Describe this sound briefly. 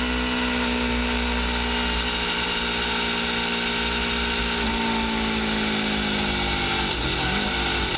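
Aprilia Tuono V4 R's V4 engine running through a full titanium Akrapovic Evo exhaust with a carbon-fibre can, holding a steady cruising note under way.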